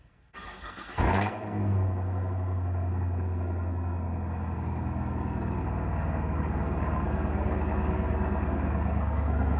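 Chevrolet Camaro SS LT1 V8 cold-starting after sitting for a week. A brief crank about half a second in catches with a loud flare of revs, and the engine then settles into a steady idle through the exhaust.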